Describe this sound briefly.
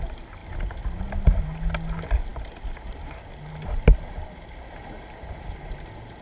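Underwater sound picked up by a GoPro in its housing on the seabed: scattered sharp clicks and knocks, with short low hums now and then over a faint hiss.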